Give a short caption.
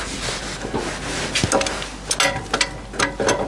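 Metal hand tools working on plumbing fittings.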